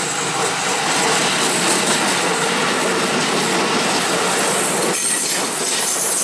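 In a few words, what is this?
train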